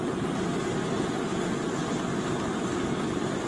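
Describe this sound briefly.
Gas blowtorch flame burning steadily into a small crucible, melting scrap aluminium for casting.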